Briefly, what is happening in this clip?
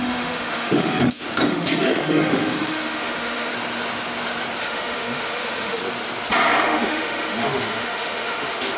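SEYI servo stamping press running a slow blanking stroke through 4 mm automotive sheet steel over a steady hum.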